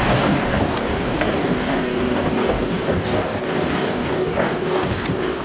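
Powerboat running at speed, its Yanmar diesel engine making a steady drone that slowly fades as the boat pulls away, with the rush of its wake.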